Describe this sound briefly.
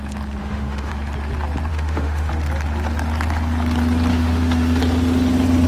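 C8 Corvette's V8 running at low revs as the car drives slowly past, growing louder as it comes close, with tyre hiss on wet tarmac.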